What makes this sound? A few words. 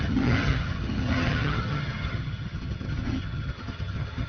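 dirt bike engine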